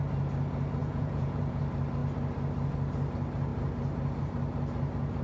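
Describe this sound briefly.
Engine of an Iseki 8020 tractor-based farm vehicle idling steadily, an even low drone that holds the same pitch throughout.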